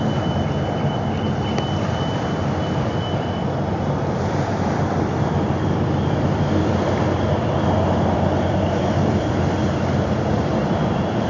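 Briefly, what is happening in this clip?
Wightlink hybrid car ferry passing close by, its engines making a low, steady drone over wind and water noise. There is a single sharp click late on.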